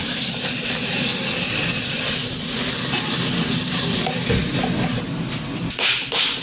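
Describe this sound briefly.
Breaking an aluminium casting out of its crumbling mould.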